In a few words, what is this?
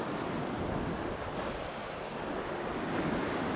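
ocean waves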